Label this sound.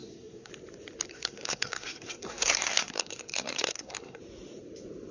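plastic wrapper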